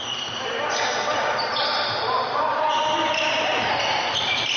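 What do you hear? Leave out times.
Sound of a basketball game in a gym: a basketball bouncing on the wooden court, short sharp squeaks and knocks, and indistinct shouting voices, all echoing in the hall.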